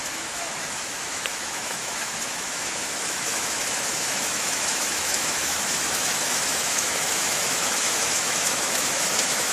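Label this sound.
rain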